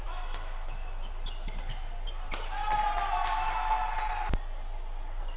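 Badminton rally: sharp, irregular cracks of rackets striking the shuttlecock, the loudest about four seconds in. A drawn-out squeal with a slightly falling pitch runs through the middle of the rally.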